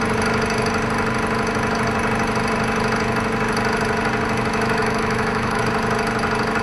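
Vertical milling machine running steadily, a 3/4-inch two-flute end mill side-cutting an aluminum block to true up its edges.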